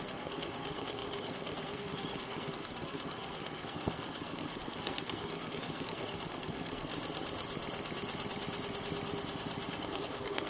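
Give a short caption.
Sewing machine running at a steady fast speed, its needle stitching continuously as free-motion embroidery is worked in a hoop.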